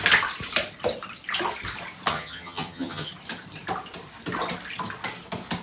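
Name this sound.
puppy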